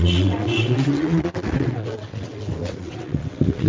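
A low, drawn-out human voice, rising slowly in pitch for about a second and a half, followed by scattered knocks and handling noise.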